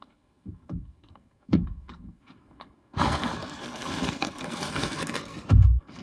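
A plastic bread bag crinkling and rustling for about two and a half seconds, ending in a single loud thump. A few faint knocks come earlier.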